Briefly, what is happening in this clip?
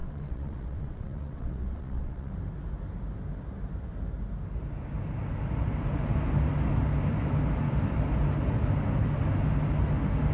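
High-speed train running at speed, heard from inside the passenger cabin as a steady rumble with rushing noise.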